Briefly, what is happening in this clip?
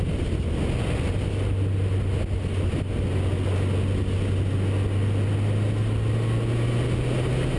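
Honda CB750's inline-four engine pulling the bike along the road, with heavy wind noise on the microphone.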